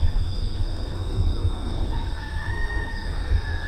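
Outdoor ambience of insects trilling steadily with a faint regular pulse, over a low rumble on the microphone. About halfway through, a faint long high tone comes in and falls slightly.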